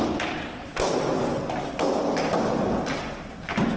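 Armoured sword fighting: about half a dozen sharp hits as swords strike a round shield and plate armour, each with a short echo of the large hall.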